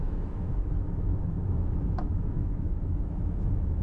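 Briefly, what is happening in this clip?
Car engine and road noise heard from inside the cabin, a steady low rumble.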